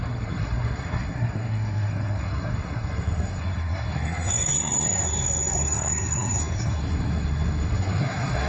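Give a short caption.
Diesel trucks driving through a roundabout.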